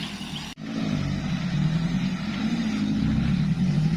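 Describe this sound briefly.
Engines of off-road 4x4 SUVs running under load and revving as they crawl through mud.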